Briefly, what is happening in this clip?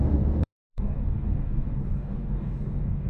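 Steady low road and engine rumble of a car heard from inside the cabin while driving.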